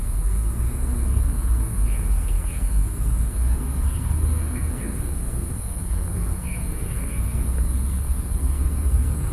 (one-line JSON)
{"title": "National Palace Museum, Taiwan - Plaza", "date": "2012-06-23 07:38:00", "description": "in the Plaza, Sony PCM D50 + Soundman OKM II", "latitude": "25.10", "longitude": "121.55", "altitude": "28", "timezone": "Asia/Taipei"}